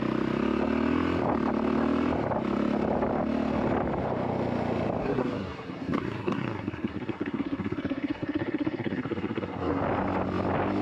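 Honda CRF450R single-cylinder four-stroke dirt bike engine under way, pulling hard on the throttle. About six seconds in the revs fall away and it runs off-throttle with an uneven stutter, then it picks up again near the end.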